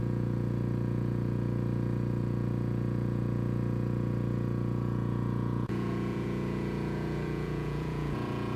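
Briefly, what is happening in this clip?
Hamworthy V250 two-stage reciprocating air compressor, driven by an electric motor, running steadily while charging an air receiver.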